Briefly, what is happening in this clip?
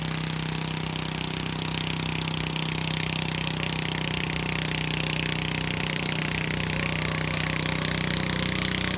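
Small garden tractor engine running under load at a steady speed as it pulls a weight-transfer sled along a dirt pulling track, growing slowly louder as it approaches.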